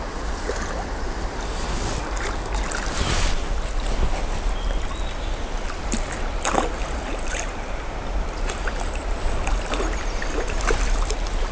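Low rumble of wind on the microphone, with scattered rustling and light clicks.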